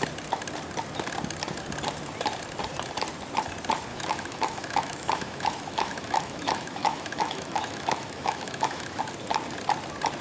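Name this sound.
horse hooves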